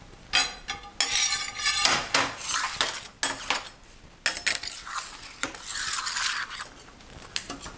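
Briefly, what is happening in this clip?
Metal utensils clinking, knocking and scraping on a work table as handmade sugar candy is worked: a run of irregular clicks and clatters.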